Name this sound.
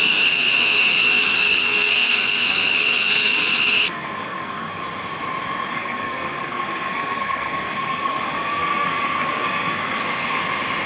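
jet engine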